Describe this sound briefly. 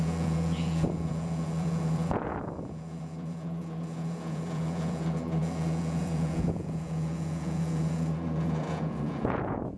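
Loud, steady machine noise: a low, unchanging drone with several overtones that holds its pitch throughout, with a few brief knocks heard over it.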